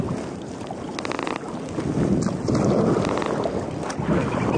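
Kayak paddle strokes splashing in the water, with wind buffeting the microphone. About a second in there is a quick rattle of small clicks, and the splashing swells a little before the halfway mark.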